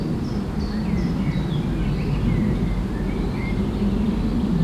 Im Landschaftsschutzgebiet Rumbach. Die Klänge der Vögel und ein Flugzeug quert den Himmel.
In the nature protection zone Rumbachtal. The sounds of birds and a plane crossing the sky.
Projekt - Stadtklang//: Hörorte - topographic field recordings and social ambiences